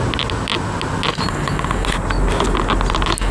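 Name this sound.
clicks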